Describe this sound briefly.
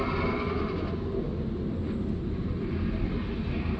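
Engines of heavy trucks rumbling close by in slow road traffic, with a moaning whine on top.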